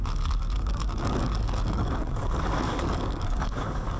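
Car in motion, heard from inside, with heavy low road rumble and wind noise. About a second in, it turns into a rough rushing noise as the car goes off the road into snow and rolls over. The rumble cuts off near the end, when the car comes to rest.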